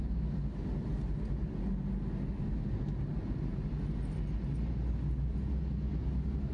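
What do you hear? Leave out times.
Car cabin noise while driving on a wet road: a steady low rumble of engine and tyres, heard from inside the car.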